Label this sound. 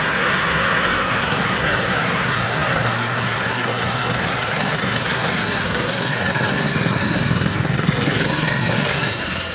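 truck engine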